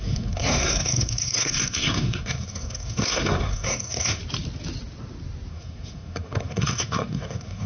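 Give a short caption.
Dry soap being cut and crumbled by hand: crisp, crackling strokes that come in irregular bursts with sharp clicks between them.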